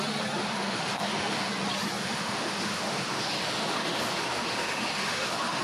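Outdoor background hiss with a few faint, short, high chirps, and one sharp click about half a second in.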